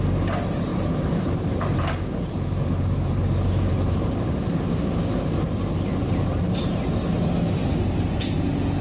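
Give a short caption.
JCB backhoe loader's diesel engine running steadily under load as the backhoe arm digs, its loudness rising and falling a little, with a few brief knocks.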